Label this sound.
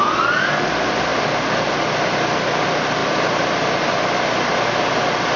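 surface grinder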